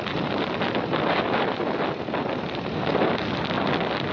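Wind rushing and buffeting over the microphone from a moving vehicle: a loud, steady, fluttering rush with no clear engine note.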